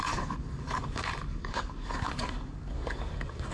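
Scattered clicks, taps and creaks of a folding Mickey Mouse book rack being worked by hand, its parts popping up and pulling down.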